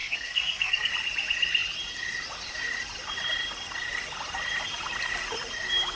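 Outdoor animal calls over a flooded rice paddy: a short high note repeated steadily, somewhat under twice a second, with a fast trill just above it and a few quick chirps near the start.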